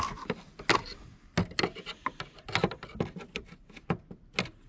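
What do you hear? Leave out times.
Irregular sharp plastic clicks, taps and scrapes of hands working at a car's engine-compartment fuse box, a fuse being pulled out and handled.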